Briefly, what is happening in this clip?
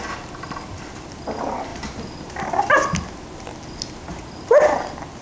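Yorkshire terrier puppies playing, giving short high-pitched yips.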